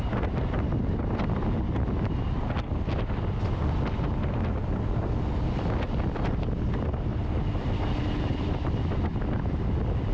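Wind rushing over the microphone at the open door of an electric local train running at speed, over the steady rumble of the train, with scattered clicks from the wheels on the track.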